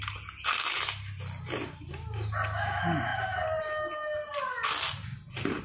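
Two loud crunches of a crisp fried cracker (kerupuk) being bitten, about a second in and again about five seconds in. Between them a rooster crows once, a long call of about two seconds that falls away at the end.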